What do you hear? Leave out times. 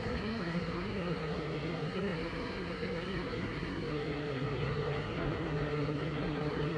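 Syma X5C quadcopter's four small electric motors and propellers whirring loudly and close up, a steady buzzing whine of several tones whose pitch shifts a little now and then as the throttle changes.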